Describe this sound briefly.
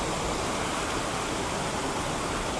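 Steady rush of a mountain stream pouring over rocks and small cascades into a pool.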